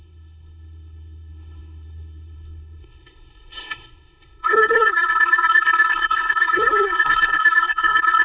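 Telephone ringing: a loud, continuous high trilling ring starts about four and a half seconds in and keeps going. Before it there is only a faint low hum and a single click.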